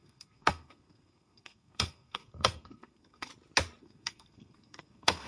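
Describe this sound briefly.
Machete chopping into the trunk of a young durian tree to top it.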